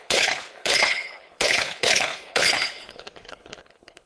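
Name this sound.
pistol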